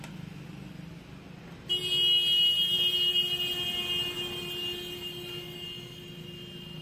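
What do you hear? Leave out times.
Steady low hum of vehicle traffic.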